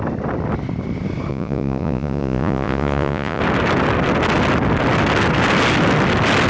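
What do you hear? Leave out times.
Wind rushing over the microphone of a vehicle moving along a road, with road noise.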